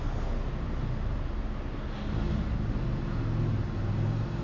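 Steady low rumble of a running engine, a little stronger from about three seconds in.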